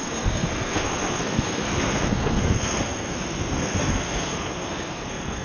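Whitewater rapid rushing around a kayak as it runs down a steep chute, a dense steady rush of water that swells loudest about one and a half to two and a half seconds in, then eases slightly.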